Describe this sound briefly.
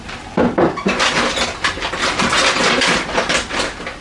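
Kitchen dishes and utensils being handled: a few separate knocks and clinks.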